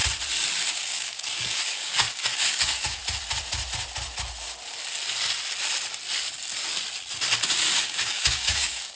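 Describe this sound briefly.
Continuous crinkling and rustling as something is handled, full of small crackles, with a few dull low bumps.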